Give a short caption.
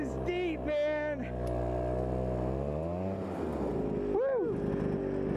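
Two-stroke 134cc engine of a tracked ski-propulsion unit running steadily under load as it pushes a skier through deep, heavy snow.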